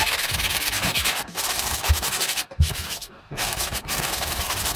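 A drywall patch being sanded by hand with rapid back-and-forth strokes, making a scratchy hiss that stops briefly a few times.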